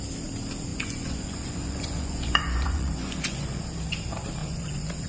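Steady high-pitched chirring of crickets, with a low hum underneath and a few small clicks.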